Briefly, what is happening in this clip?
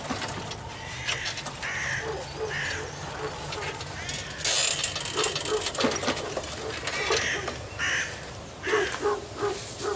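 Outdoor country ambience with birds calling: groups of short, low, repeated cooing notes, like a pigeon's, several times over, with a few higher chirps and a faint steady background rumble.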